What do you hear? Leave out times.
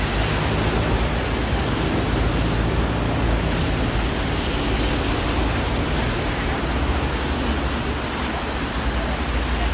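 Steady wash of street traffic on a wet road, with a low rumble of wind on the microphone.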